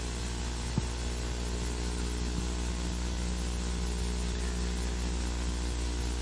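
Steady electrical mains hum with faint room hiss, and one small click just over half a second in.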